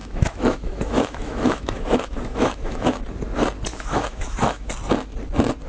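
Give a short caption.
Compacted purple shaved ice being eaten close up: fingers first scrape and break chunks out of the block.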